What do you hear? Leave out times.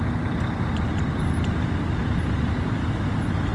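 Steady highway traffic: a constant roar of tyres and engines from passing cars and trucks.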